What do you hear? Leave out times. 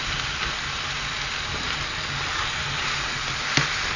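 Food sizzling in a frying pan as it is stirred, with a few light knocks from the utensil.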